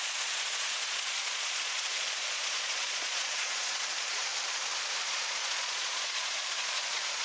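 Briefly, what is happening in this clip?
Stormwater pouring out of drain outlet pipes and splashing into a gross pollutant trap pit, with turbulent flow running through the trap's bar screen: a steady rushing splash of falling and flowing water.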